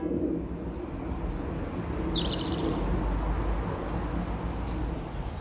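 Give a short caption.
Outdoor ambience.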